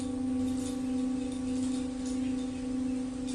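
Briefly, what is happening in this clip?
Himalayan singing bowl ringing on with a low, steady hum whose loudness wavers slowly.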